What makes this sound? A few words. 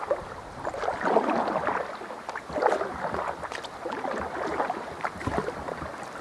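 kayak paddling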